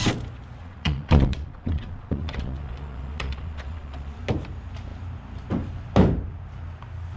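Wooden shed door being worked and swung open: a string of separate knocks and thuds, the loudest just after six seconds in, over a steady low hum.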